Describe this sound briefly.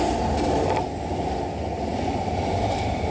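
A diesel train passing close along the street.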